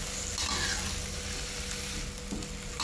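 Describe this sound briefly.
Water spinach and basil leaves stir-frying in oil in a pan: a steady sizzle.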